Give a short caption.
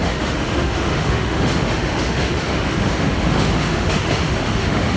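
New York City subway train running past on a steel bridge close by: a steady loud rumble and clatter of wheels on the rails.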